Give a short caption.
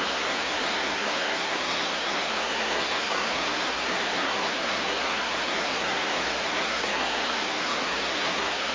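Buttermilk Falls cascading in full flow over its stepped rock ledges, swollen after days of rain: a steady, even rush of falling water.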